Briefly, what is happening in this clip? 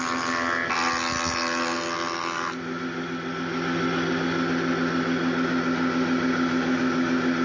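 A spindle moulder (wood shaper) runs with a loud steady hum while a wooden coat hanger blank is fed against its cutter to shape the edge.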